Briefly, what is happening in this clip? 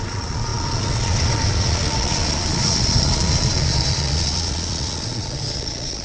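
BNSF diesel locomotives lead a double-stack container train past at close range.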